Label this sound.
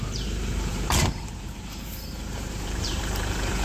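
car tailgate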